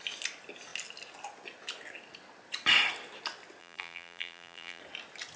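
A man chewing a mouthful of cheesy baked spaghetti: faint mouth sounds and scattered small clicks, with one louder burst about two and a half seconds in.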